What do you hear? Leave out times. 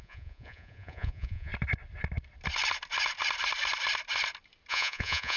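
Cyma AK-47 airsoft electric gun firing on full auto in several bursts.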